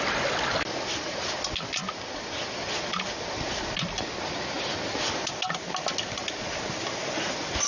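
Green mango being shredded into a metal bowl: irregular sharp clicks and taps, some in quick clusters, over a steady hiss.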